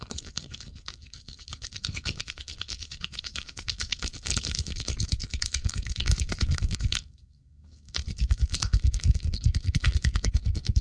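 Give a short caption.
Dense, rapid clicking and scratching close to the microphone, growing louder.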